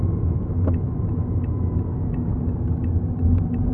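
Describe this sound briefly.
A car driving on city streets.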